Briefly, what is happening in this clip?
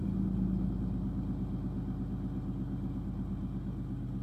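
Pickup truck engine just started in cold weather.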